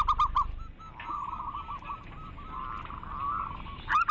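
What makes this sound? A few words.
zebra dove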